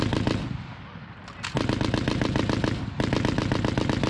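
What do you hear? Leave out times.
M2 .50-calibre heavy machine gun firing on full auto in short, rapid bursts.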